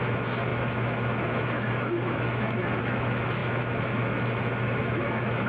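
Loud, steady droning hum: a constant low tone under a dense hiss, unbroken and unchanging.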